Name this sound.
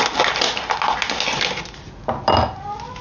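pouring water, wrapper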